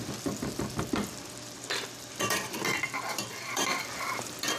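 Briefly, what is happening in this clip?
Metal spoon stirring a pan sauce in a small stainless steel saucepan.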